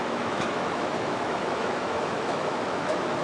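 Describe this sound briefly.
Steady rushing background noise.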